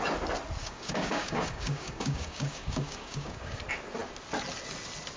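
Paintbrush scrubbing paint onto rough-sawn wooden shed boards: a quick run of short, scratchy strokes, a few a second.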